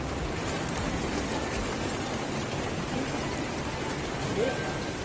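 Rain falling steadily, an even continuous hiss.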